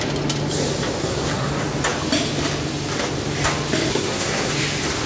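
Steady low hum of a die-casting machine running, with scattered sharp metallic clinks and knocks as cast parts and hand tools are handled on a steel table. A high hiss sets in about half a second in.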